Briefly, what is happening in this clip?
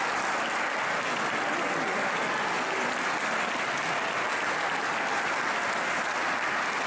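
Audience applauding steadily with dense, even clapping.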